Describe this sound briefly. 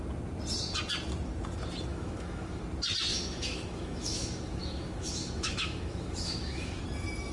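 Birds chirping.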